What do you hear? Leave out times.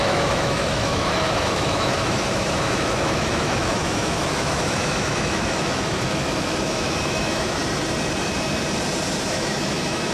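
Jet airliner's engines at takeoff power during the takeoff roll.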